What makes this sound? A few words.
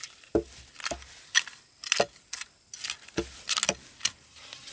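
hoe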